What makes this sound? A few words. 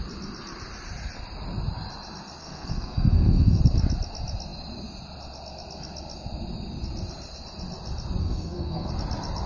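cricket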